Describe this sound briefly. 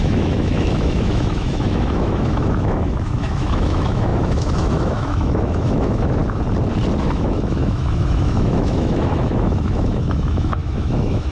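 Mountain bike being ridden over a rough trail: a loud, steady rumble of wind and trail noise on the microphone.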